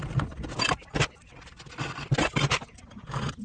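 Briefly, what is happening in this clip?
Black 2020 aluminium extrusions and M5 steel screws being handled: irregular metallic clicks, clinks and short scrapes, with a few louder knocks as the bars are set down and the screws are fitted into their tapped ends.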